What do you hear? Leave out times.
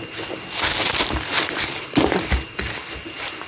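Young goats shuffling about in the pen bedding right by the microphone.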